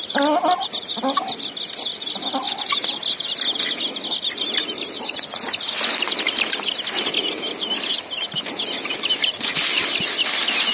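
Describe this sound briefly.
Domestic hen clucking to her brood of young chicks.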